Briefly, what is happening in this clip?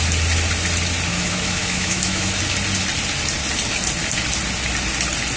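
Steady rain falling on tree leaves and leaf-covered ground, with many single drops ticking through the patter.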